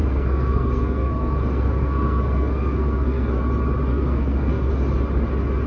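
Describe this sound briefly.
Steady low mechanical hum with a faint, thin, steady whine above it, unchanging throughout.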